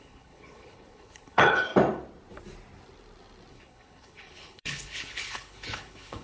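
Sharp household clatter: a loud double knock about a third of the way in, then, after an abrupt cut, a run of light knocks and rattles from a kitten batting a small ball on a wooden floor beside a plastic tub.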